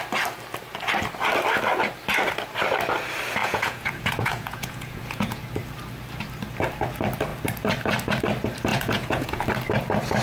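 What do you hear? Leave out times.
Plastic spatula stirring banana bread batter in a plastic Tupperware mixing bowl.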